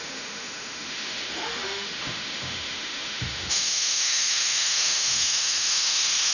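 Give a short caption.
Pneumatic spray gun spraying adhesive.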